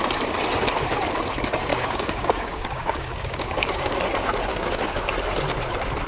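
Water splashing and slurping from a crowd of koi packed together at the surface to feed: a steady churning wash dotted with many small splashes and clicks.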